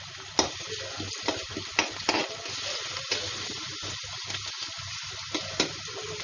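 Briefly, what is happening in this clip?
Chopped onion and green chillies frying in hot oil in a steel kadhai.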